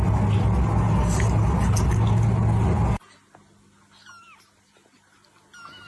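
A steady low rumble with hiss, cutting off suddenly about two and a half seconds in. Then, in near quiet, a tiny kitten gives two faint, high mews about two seconds apart.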